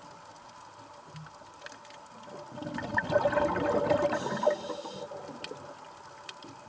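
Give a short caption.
Scuba regulator exhalation.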